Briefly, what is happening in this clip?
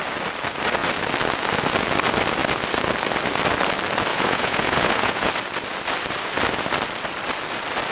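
Dense, steady underwater crackling of snapping shrimp on a coral reef, heard through the camera's housing: countless tiny clicks merging into a frying-like hiss.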